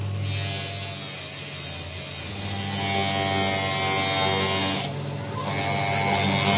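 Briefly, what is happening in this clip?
Electric motor with an abrasive grinding wheel running with a steady hum while a steel sword blank is pressed against the wheel, giving a harsh grinding hiss in repeated passes.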